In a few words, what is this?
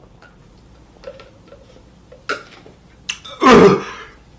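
man's voice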